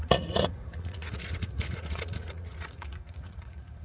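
A red lacquer-style bowl set down on a tray table with two sharp knocks, followed by crinkly rustling and small ticks as a white powder from a packet is tipped into the bowl.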